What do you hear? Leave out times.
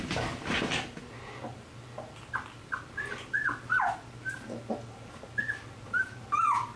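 Young puppies whimpering.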